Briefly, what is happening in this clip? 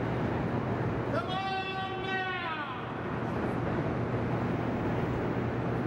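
Steady hum and rumble of a hydroelectric generator hall, with a low electrical hum throughout, under background voices of a tour group.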